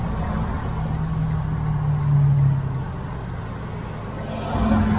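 Road traffic heard from inside a car moving in slow traffic: a steady low engine and road hum with tyre noise, growing louder near the end as traffic moves alongside.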